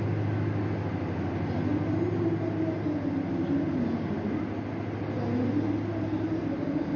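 Steady low diesel hum from a stationary passenger train idling at the platform.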